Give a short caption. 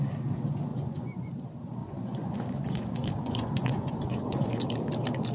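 Dog licking and chewing a scrap of ham off the pavement.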